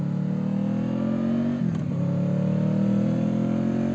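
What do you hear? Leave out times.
Honda VFR800X Crossrunner's V4 engine heard from the rider's seat.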